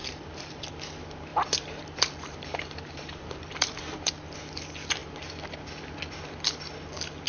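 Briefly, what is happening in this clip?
Close-miked eating sounds as a person chews khichdi and fried fritters taken by hand: scattered wet mouth smacks and sharp clicks over a steady low hum.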